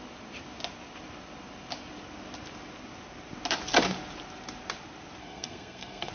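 Kittens scuffling on a carpeted cat tree: scattered light taps and claw scratches. About three and a half seconds in comes a louder cluster of knocks and scraping as a kitten paws at the sisal post.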